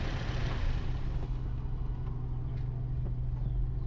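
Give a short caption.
A 2-litre petrol four-cylinder engine in a 2013 Toyota RAV4 idling with a misfire on number 3 cylinder.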